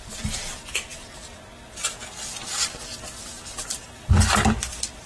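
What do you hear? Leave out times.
Trading cards and clear plastic card holders handled by gloved hands.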